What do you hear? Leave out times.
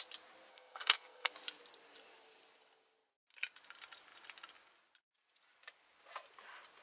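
Hand tools and small metal parts clinking and tapping against a chainsaw crankcase and the workbench.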